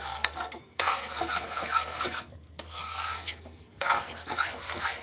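Slotted steel spatula scraping and stirring grainy semolina and coarse sugar in a metal kadhai, a rasping scrape in three spells with short pauses between.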